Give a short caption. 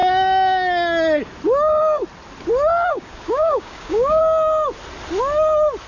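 A rider sliding down a water slide lets out one long cry.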